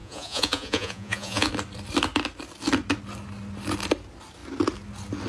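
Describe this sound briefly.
Hard, clear ice being bitten and chewed close to the mouth.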